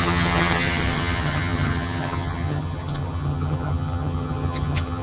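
Jeep Wrangler's engine running as it wades through a fast river, water churning and splashing around its tyres. After about a second and a half it drops back to a steady rush of river water with a low engine hum beneath, and a few short ticks near the end.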